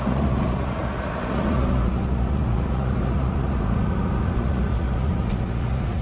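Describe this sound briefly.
Tractor engine under load pulling a forage harvester chopping standing corn for silage, a steady heavy drone heard from inside the cab.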